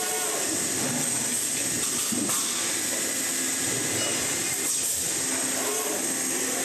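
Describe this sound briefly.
Machinery of an automated in-mold-labeling container line running: a steady high hiss with occasional sharp clicks of the label-handling and gripper mechanisms, and a few brief pitched tones.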